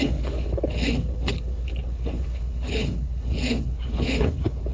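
Jeep engine running steadily at low revs as it crawls over rocks, with irregular knocks and scrapes from the tyres and chassis on the rocks.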